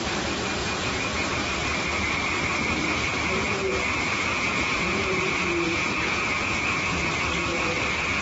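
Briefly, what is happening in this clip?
A steady, high-pitched chorus of night-calling animals.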